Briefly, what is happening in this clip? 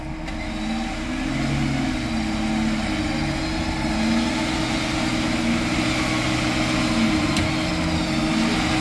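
Jeep Wrangler Rubicon's engine revving up and down again and again as it crawls out of a mud hole on a winch line.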